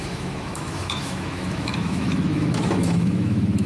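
A vehicle engine running steadily, growing louder in the second half, with a few light metallic clicks of tools.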